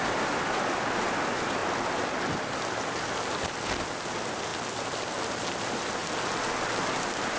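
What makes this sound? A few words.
artificial rain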